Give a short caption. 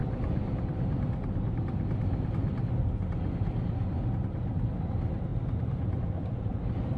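Steady drone of a Volvo semi-truck cruising at highway speed, heard from inside the cab: low engine hum mixed with road and wind noise, unchanging throughout.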